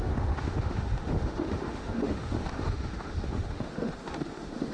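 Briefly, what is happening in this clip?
Mountain bike riding over a bumpy grass track, with irregular knocks and rattles from the bike and wind rumbling on the microphone.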